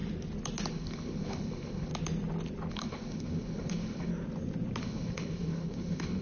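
Kittens eating dry kibble from a plastic bowl: irregular crunches and clicks of chewing, with two loud crunches about half a second in.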